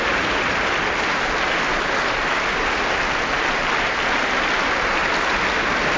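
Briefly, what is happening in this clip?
Large audience in a concert hall applauding, a dense, steady clapping that holds at an even level throughout.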